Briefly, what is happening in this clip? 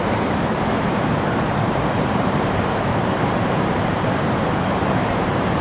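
Steady, even background noise of an underground MRT station platform, with a train standing at the platform behind the screen doors; it holds at one level throughout.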